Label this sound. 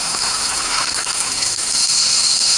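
scuba bubbles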